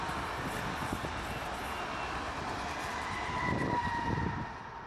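Electric passenger trains passing close by, among them a Hyundai Intercity+ unit: a steady rolling rumble with a run of wheel thumps over rail joints about four seconds in, and a faint high whine. The rumble drops off sharply near the end.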